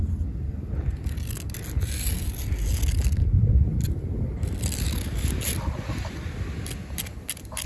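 A stray cat eating food off the ground, with scattered small crunches, clicks and scrapes over a steady low rumble.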